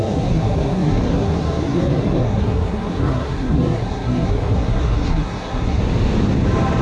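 Ocean surf breaking and washing up a sandy beach, a steady churning rush, with wind buffeting the microphone.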